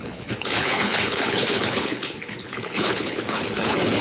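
French bulldog licking food off a silicone lick mat: a fast, dense run of wet clicks and smacks from the tongue and mouth.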